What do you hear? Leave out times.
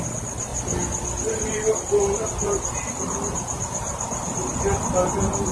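A cricket chirping steadily, a fast, even train of high-pitched pulses that never stops, heard faintly.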